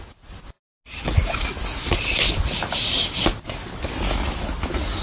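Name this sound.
handling noise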